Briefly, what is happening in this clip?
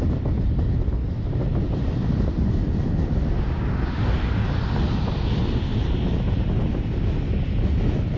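Steady low rumble of a vehicle driving along a city road: engine and tyre noise.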